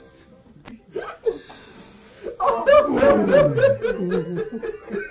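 Men laughing hard: quiet snickers at first, then about two and a half seconds in a loud burst of rapid 'ha-ha-ha' laughter, one voice sliding down in pitch.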